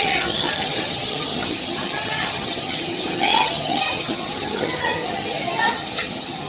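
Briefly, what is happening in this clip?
Onions and whole spices frying in hot oil in a pan, with a steady sizzle and faint voices in the background.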